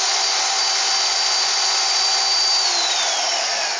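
Portable band saw mounted as a small vertical metal-cutting band saw, running steadily at its top speed of about 300 feet per minute, with a high whine over the motor noise. About three seconds in the whine glides down in pitch and the sound gets a little quieter.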